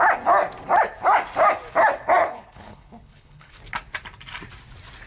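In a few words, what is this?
dog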